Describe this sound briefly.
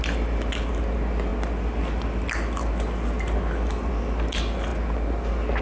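A person chewing and biting pav bhaji, soft bread rolls dipped in vegetable curry, close to a clip-on microphone.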